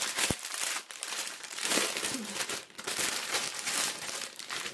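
Plastic bags of diamond-painting drills crinkling and rustling as they are handled, with a sharp click about half a second in.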